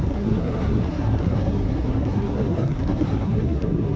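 Steady rumble of motorcycles riding at road speed: engine and road noise mixed with the rush of wind.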